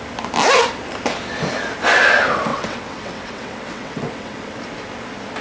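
Two loud breaths through the nose close to the microphone: a short sharp sniff just under a second in, then a longer breath about two seconds in, with a few faint ticks from handling the work.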